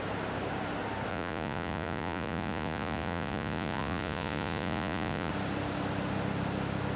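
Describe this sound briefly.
Ocean surf washing steadily onto a beach.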